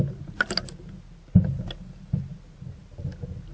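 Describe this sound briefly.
Water sloshing and gurgling around a camera as it is dipped into a river and goes under.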